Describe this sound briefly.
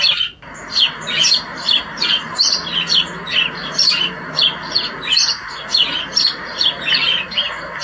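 Cowbells on cattle clanking and ringing irregularly, several bells at different pitches.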